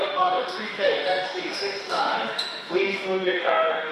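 Voices calling out across a basketball gym, with a basketball bouncing on the hardwood floor.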